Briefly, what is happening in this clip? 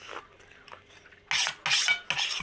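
Close-up eating sounds: a spoon and fork scraping and clicking against metal plates, with instant noodles being slurped and chewed.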